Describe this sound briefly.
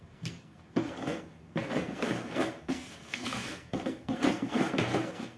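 Red plastic flour sifter being worked over a plastic mixing bowl: a long, rapid, continuous rattling and scraping as the flour is sifted.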